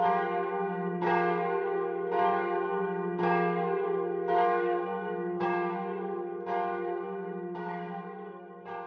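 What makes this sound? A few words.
church bell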